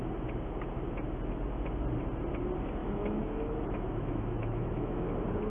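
Car's turn-signal indicator ticking evenly, about two to three ticks a second, over a low steady hum while the car sits stopped at the lights. A single brief knock sounds just after the start.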